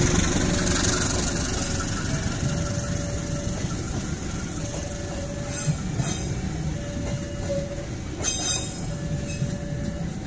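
Passenger coaches of the Kamandaka train rolling past close by: a steady rumble of steel wheels on rail with a few sharp clacks over the rail joints and a faint on-and-off wheel squeal, slowly getting quieter.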